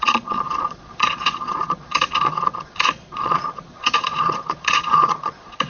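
Steel chain of a chain wrench clinking and rattling in short clattering bursts, about one or two a second, as the handle is swung back and forth and ratchets around the head of a hydraulic ram, tightening it onto the barrel.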